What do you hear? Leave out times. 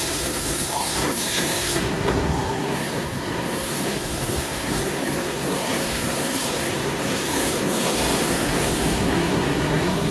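Machine-shop noise from CNC lathes running.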